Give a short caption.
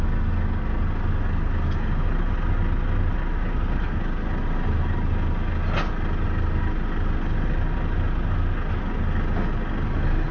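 Semi-truck diesel engine running steadily at low speed as the truck creeps along the train wagons, with about four sharp knocks.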